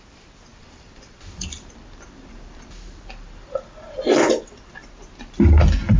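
Close-miked eating sounds: quiet mouth clicks and chewing, then a loud wet slurping bite about three and a half seconds in as a saucy piece of tteokbokki goes into the mouth. A run of dull low thumps follows near the end.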